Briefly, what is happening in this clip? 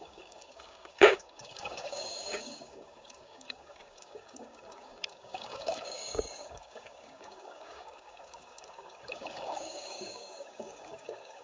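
Scuba diver breathing through a regulator, heard underwater.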